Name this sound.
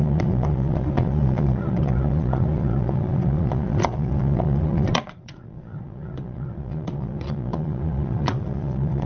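power screwdriver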